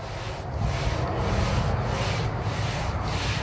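Cotton dish towel wiped back and forth across a hot steel griddle top, spreading a thin coat of seasoning oil: rhythmic rubbing strokes, about two a second, over a low steady rumble.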